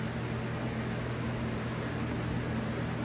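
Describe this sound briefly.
Steady mechanical hum over an even hiss.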